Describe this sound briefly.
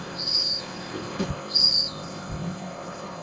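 Steady low hum of an engine running.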